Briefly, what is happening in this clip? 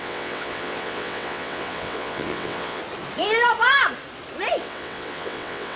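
Shallow rocky river rushing steadily over stones.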